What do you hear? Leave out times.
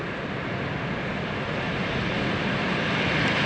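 ED4M DC electric multiple-unit train approaching at speed, its running noise growing steadily louder as it draws near.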